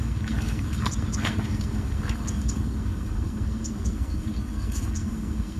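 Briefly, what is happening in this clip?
Rural outdoor ambience.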